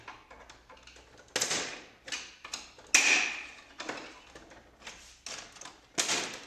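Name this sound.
printer panel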